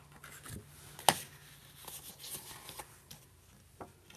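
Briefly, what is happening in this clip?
Cardstock being handled on a tabletop.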